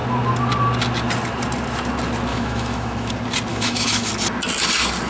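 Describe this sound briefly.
Wet mortar being scraped and worked with a hand tool: a string of short, sharp scrapes and squelches, about eight of them, irregularly spaced, over a steady low hum.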